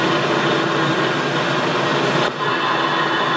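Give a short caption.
Railroad train sound on an old promotional film's soundtrack, played through a movie projector's speaker: a steady rolling rumble with no bass, changing abruptly a few times.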